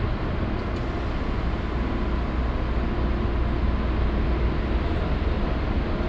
leipzig, main station, track 10, train driving in
atmosphere at leipzig main station - distant announcement, passengers pass by, a train driving in
soundmap d: social ambiences/ listen to the people - in & outdoor nearfield recordings
15 June 2009, ~10:00